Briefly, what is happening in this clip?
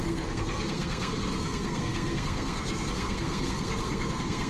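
Rebuilt Bulleid West Country class steam locomotive 34028 Eddystone hauling its train, heard from just behind the tender.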